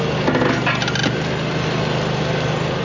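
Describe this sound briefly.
Small gas engine of a log splitter running steadily while logs are split.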